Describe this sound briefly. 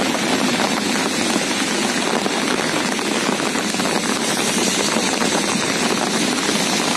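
Steady rain falling on calm sea water: an even hiss of countless small drops.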